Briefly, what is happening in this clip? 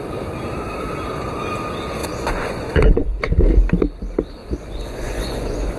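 Steady background hiss.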